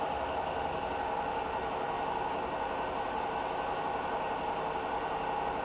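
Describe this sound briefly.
A machine running steadily.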